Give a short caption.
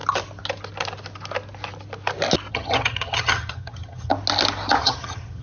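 Handling noise close to the microphone: scattered small clicks, taps and rustling as a device is put on to charge.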